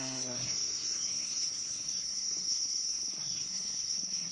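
Steady, high-pitched drone of insects, a chorus that holds an unbroken pitch without pause.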